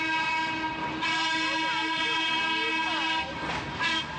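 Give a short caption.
Trolley horn sounding two long blasts at one steady pitch.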